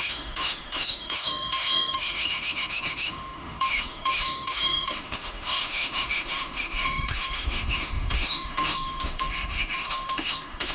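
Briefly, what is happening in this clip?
A steel spatula scraping over a Yokozawa Teppan iron griddle plate in quick, uneven strokes: metal rasping on metal with a light ring.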